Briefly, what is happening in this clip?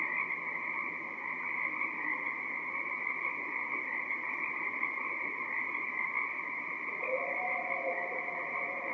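Dense chorus of many Pacific tree frogs (Pacific chorus frogs) calling steadily at night.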